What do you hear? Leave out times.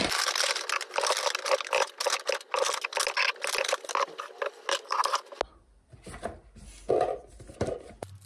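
Paper shopping bags and packaging being handled: rustling and crinkling, with many small clicks and light knocks as things are moved around on cupboard shelves.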